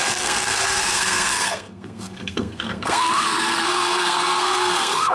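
Die grinder with an aluminum cutter grinding excess poured aluminum out of the exhaust port of a cast-iron big-block Chevy cylinder head: a steady high whine with hiss. It is released and winds down about two seconds in, runs up again a second later, and is released again near the end.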